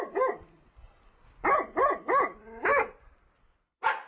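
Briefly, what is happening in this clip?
Angry dog barking over and over.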